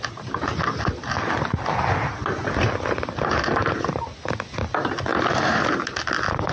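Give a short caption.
An animal eating close to the microphone.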